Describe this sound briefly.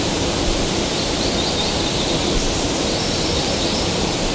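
Steady outdoor wind noise with a few faint, high bird chirps now and then.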